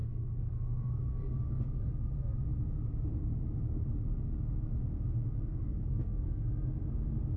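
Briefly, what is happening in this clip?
Bombardier Challenger 350 on its takeoff roll, heard from the cockpit: a loud, steady rumble of the two Honeywell HTF7350 turbofans and the wheels on the runway.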